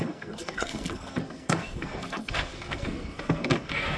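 Small waves lapping and sloshing against a wooden dock in irregular little splashes and clicks, over a low rumble of wind on the microphone.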